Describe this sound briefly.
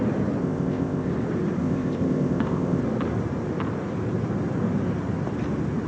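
A tennis ball is bounced lightly a few times on a hard court before a serve.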